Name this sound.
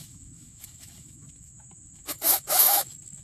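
insects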